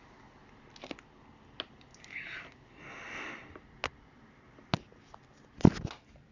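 Handling noise from a phone being moved: scattered sharp clicks and two brief soft rustles, then a loud knock just before six seconds as the camera swings away.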